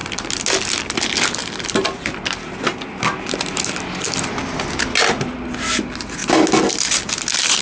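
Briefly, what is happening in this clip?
Plastic wrapping of a pack of baseball cards being torn open and crinkled in the hands, an irregular run of crackles and sharp rustles.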